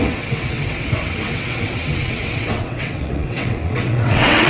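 A steady hiss, then an electric hand dryer starts about four seconds in with a loud rush of air.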